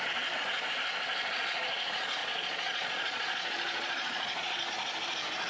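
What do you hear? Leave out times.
O-gauge three-rail model trains running, with a smoke-puffing steam locomotive and passenger cars: a steady rush of wheels rolling on track.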